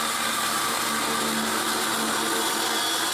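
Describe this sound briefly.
A 9-inch angle grinder with a metal cutting disc cutting through a steel RSJ beam.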